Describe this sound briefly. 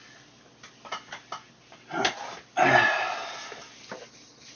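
Small objects being handled on a rubber workbench mat: a few sharp clicks and taps, a rustle of paper tissue, and short wordless vocal sounds in between.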